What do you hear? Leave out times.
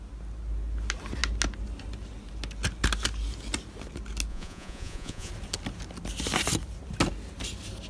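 Hands handling a CD in a plastic jewel case: irregular clicks and scrapes of the case, and the paper booklet rustling as its pages are turned.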